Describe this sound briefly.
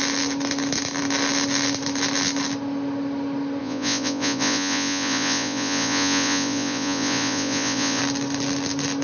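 Electric arc welding on steel.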